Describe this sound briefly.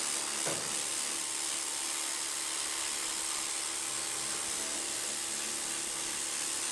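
Pressure washer running steadily, its water jet hissing against the hide of a scalded hog carcass to blast off the remaining hair and outer skin, over the constant hum of the washer's motor.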